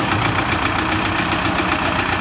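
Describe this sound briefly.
Tractor engine running steadily as the tractor drives slowly along, tipping a load of sand from its raised dump body onto a dirt road.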